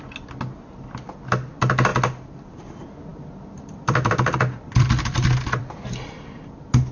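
Typing on a Keychron K4 keyboard fitted with optical red switches: a few scattered keystrokes, then three quick runs of rapid key clicks, and one louder single clack about six and a half seconds in.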